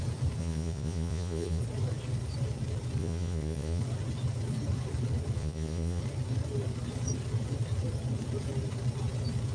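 Steady low rumble of room noise with no speech, unchanging throughout.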